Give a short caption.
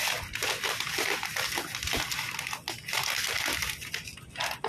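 Plastic bouquet wrapping film and spice sachets being handled, crinkling and rustling in repeated irregular bursts.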